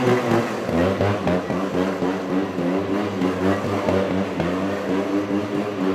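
GasGas trials motorcycle engine revving up briefly near the start, then running at low revs with quick repeated throttle blips as the bike is turned and pivoted at walking pace.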